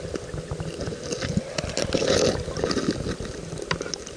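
Stream water heard through an underwater action camera: an uneven low rushing and gurgling with scattered clicks and knocks, loudest about two and a half seconds in.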